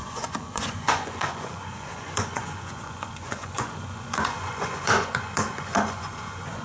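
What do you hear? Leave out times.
Hard plastic Hot Wheels Road Construction Playtrack pieces and accessories being fitted together and set down: scattered clicks and taps.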